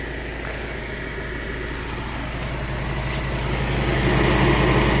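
Ford Transit tipper's Euro 6 diesel engine idling steadily, its level rising over the last couple of seconds as the microphone comes close to the front wheel.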